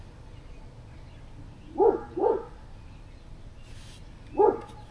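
A dog barking: two short barks about one and a half seconds in, then one more near the end.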